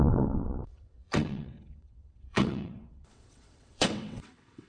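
Balls striking the tempered glass front of a TV panel: five sharp hits at irregular gaps of about a second or more. The first is the loudest, with a long fading tail that breaks off suddenly; the later hits are shorter. The glass takes the hits without breaking.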